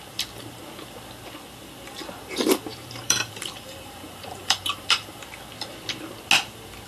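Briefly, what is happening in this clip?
A metal fork clinking and scraping against a ceramic plate of macaroni goulash in scattered sharp clicks, about eight of them.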